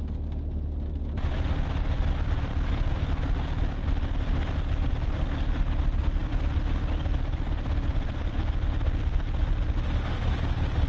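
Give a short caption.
A vehicle engine idling with a low steady hum.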